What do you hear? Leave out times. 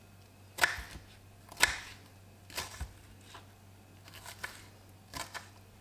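Kitchen knife cutting strawberries into small cubes on a wooden cutting board.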